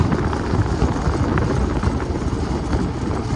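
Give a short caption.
Predator 459 single-cylinder engine running under way on a crosskart buggy, with road noise.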